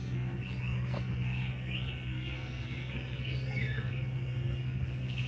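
Birds chirping and calling again and again over a steady low engine hum.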